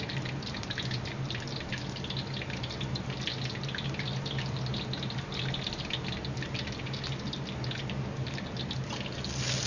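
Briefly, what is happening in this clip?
Shrimp deep-frying in hot oil in a wok: a dense, steady crackle and sizzle of spitting oil, with a few sharper pops, over a steady low hum.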